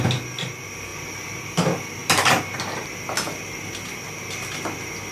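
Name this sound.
air conditioner casing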